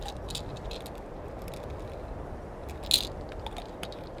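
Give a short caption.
An orange being peeled by hand: short crackling tears and scrapes of the peel coming away, scattered through.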